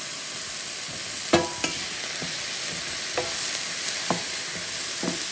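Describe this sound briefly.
Sliced mushrooms sizzling as they sauté in a frying pan.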